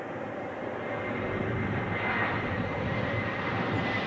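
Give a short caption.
Boeing 777's twin jet engines spooling up for takeoff on the runway.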